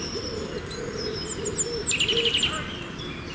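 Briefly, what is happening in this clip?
Small songbirds singing.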